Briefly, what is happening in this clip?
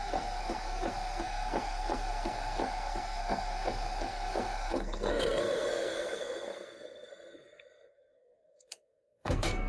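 DeLonghi ESAM 4500 automatic coffee machine, in its original unmodified state, running through a cappuccino cycle.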